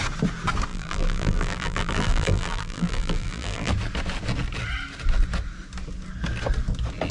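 Plastic interior cover of a scupper roof vent being pushed and worked into the cut ceiling opening: scattered clicks, taps and scraping of plastic, with one sharper knock about five seconds in.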